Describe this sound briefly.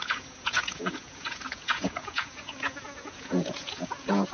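A sow and her newborn piglets grunting softly now and then, with scattered crackles and rustles in dry leaf litter as they root. Faint overall.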